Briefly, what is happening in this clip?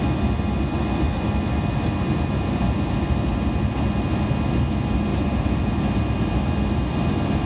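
Steady jet engine drone and rushing airflow heard inside the cabin of an Airbus A320 climbing after takeoff, with a thin steady whine over the low rumble.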